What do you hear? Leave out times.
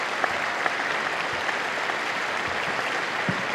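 Audience applause in a sports hall.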